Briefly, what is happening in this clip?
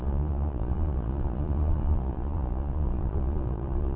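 Steady low road and engine rumble heard from inside a moving car.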